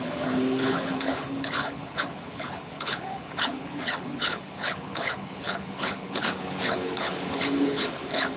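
A hand rubbing and scraping around the inside of a steel truck wheel hub bore, in quick regular strokes about three a second, over a steady low hum.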